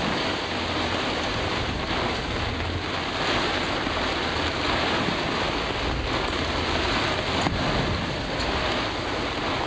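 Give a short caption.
Storm wind of a microburst buffeting the microphone, with rough, breaking water around the sailboat, a steady loud rush with no let-up.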